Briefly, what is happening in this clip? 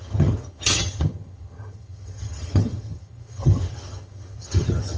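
Irregular metal clinks and clanks as tools and hardware are handled during work on a car's transmission from underneath.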